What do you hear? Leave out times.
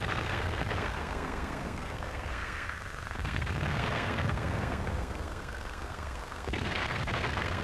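Heavy artillery bombardment.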